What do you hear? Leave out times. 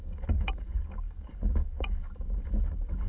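Outrigger canoe being paddled.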